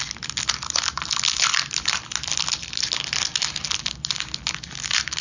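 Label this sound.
booster pack wrapper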